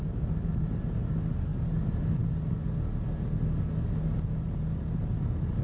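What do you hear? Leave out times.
Side-by-side UTV engine running steadily as it drives along a gravel trail, a constant hum over a low rumble.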